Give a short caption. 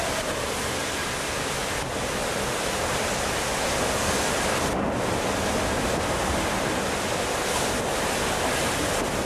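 Gale-force wind buffeting the microphone over the rush of a storm-tossed sea: a loud, steady noise with no engine or voice standing out.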